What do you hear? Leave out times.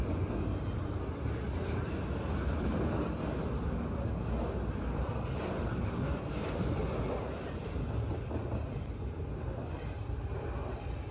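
Double-stack intermodal freight train rolling past, a steady loud rumble of steel wheels on rail.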